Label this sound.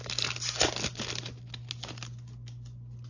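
card pack wrapper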